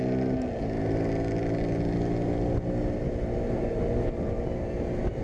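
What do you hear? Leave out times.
Zontes G1 125 single-cylinder motorcycle engine accelerating hard through the gears. Its pitch climbs within each gear and drops at each of about five upshifts.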